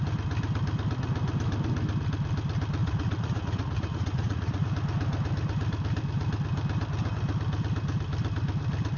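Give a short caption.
Harley-Davidson Forty-Eight's air-cooled V-twin running through Vance & Hines exhaust pipes, a steady deep rapid pulse with no big revs or gear changes.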